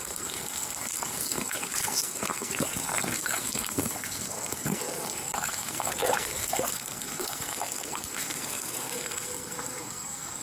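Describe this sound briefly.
Insects droning steadily at one high pitch.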